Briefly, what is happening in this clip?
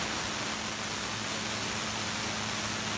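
Tormach PCNC 770 CNC mill cutting aluminium with an end mill under coolant: a steady hiss of coolant spray over an even, low hum from the running spindle.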